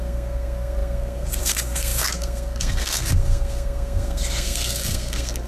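Plastic-bagged comic books rustling as they are handled and sorted, in a few brief bursts with a soft low thump about halfway through, over a faint steady hum.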